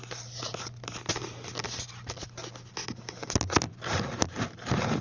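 Blanket fabric rustling and scraping right against the microphone, with handling knocks and crackles, getting louder in quick bursts over the last two seconds. A steady low hum runs underneath.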